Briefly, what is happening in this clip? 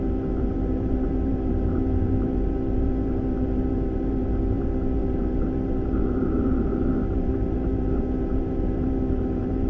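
Steady electrical mains hum of several held tones over a low rumble, unchanging throughout.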